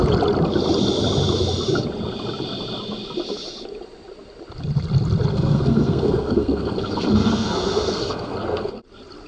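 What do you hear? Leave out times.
Scuba diver's regulator breathing underwater.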